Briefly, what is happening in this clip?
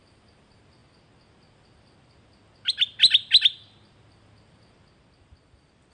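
Caged stripe-throated bulbul singing in bursts of rapid, clear notes.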